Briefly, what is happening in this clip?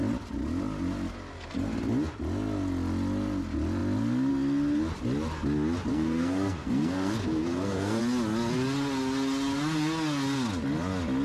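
Beta 300 two-stroke enduro motorcycle engine being ridden hard, its revs rising and falling constantly with the throttle.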